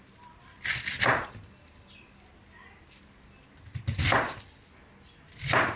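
Kitchen knife cutting through a head of white cabbage onto a plastic cutting board: three separate cuts, about half a second in, about three and a half seconds in and near the end.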